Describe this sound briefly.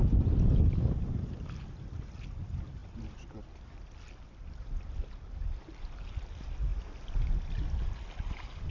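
Gusty wind buffeting the microphone, a low rumble that swells and fades in waves, with a few light clicks scattered through it.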